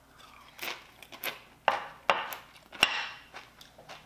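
Tostitos Hint of Lime tortilla chip loaded with dip being bitten and crunched: a few sharp, crackly crunches, with a sharper knock about three seconds in as the ceramic bowl is set down on the counter.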